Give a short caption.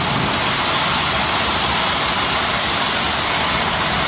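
Ryko SoftGloss Maxx 3 automatic car wash gantry spraying a car, a steady hiss of water jets.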